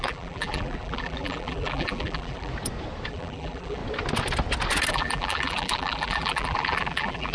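Small metal clicks and clinks of rocker-assembly bolts being handled and set into the rocker shaft of a Subaru 2.5L single-cam cylinder head. A few sharp clicks at the start, then a busier run of clinks through the second half.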